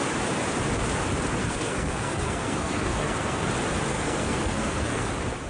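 Strong wind on the microphone: a steady rushing noise that drops off suddenly just before the end.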